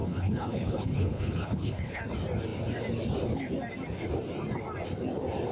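Steady running noise of a moving Bangladesh Railway passenger train, heard from inside the carriage by an open window, with indistinct voices mixed in.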